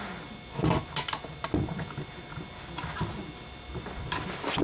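Plastic clicks and light knocks from handling a plastic Transformers figure in car mode: a sharp click about a second in, another a little later, a few faint ones, then two more near the end.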